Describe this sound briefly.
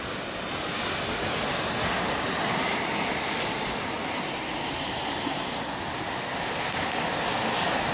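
Sea waves and wind.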